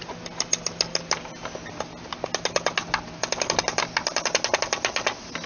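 Hammer driving nails through a wooden nest box into a cherry tree trunk: three runs of quick, sharp blows, about five a second, with short pauses between.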